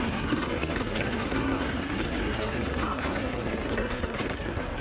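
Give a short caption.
Enduro dirt bike engine running steadily.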